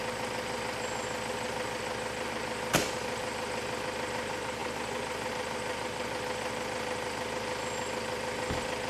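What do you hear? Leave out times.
A vehicle engine idling steadily.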